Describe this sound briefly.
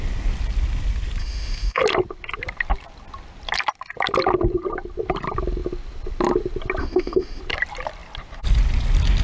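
Water splashing and sloshing against a kayak as a large hooked stingray thrashes at the surface beside it, with wind rumbling on the microphone.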